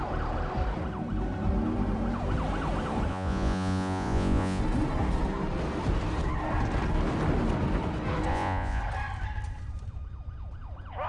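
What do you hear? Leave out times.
Police car sirens wailing and yelping over the rumble of car engines in a chase.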